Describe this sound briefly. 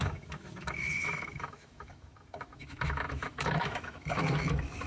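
Plastic clicks, knocks and rattles from a toy tow truck's crane boom and hook being moved by hand.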